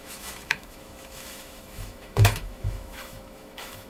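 A wig being handled and pulled on over a wig cap: faint rustling and small clicks, with one dull bump about two and a half seconds in and a softer one just after.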